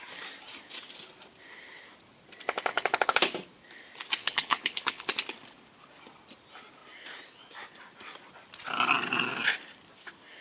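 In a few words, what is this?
dog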